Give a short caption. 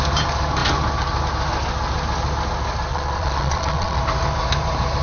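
A KrAZ six-wheel-drive army truck's V8 diesel running steadily under load while it tows a crawler tractor.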